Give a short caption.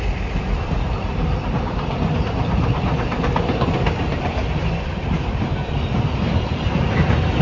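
Freight train wagons, double-deck car carriers among them, rolling past at speed: a steady rumble of wheels on rail.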